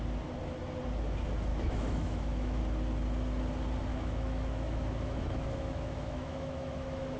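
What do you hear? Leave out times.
Inside a SOR NB12 city bus under way: its Iveco Tector diesel engine and ZF automatic gearbox running with a steady low drone and a faint whine.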